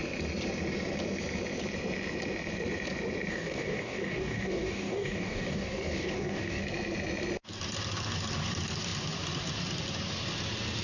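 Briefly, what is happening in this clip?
N gauge model trains running on the layout: a small locomotive motor whining and wheels clicking and rattling over the track, with a steady low hum in the later shots.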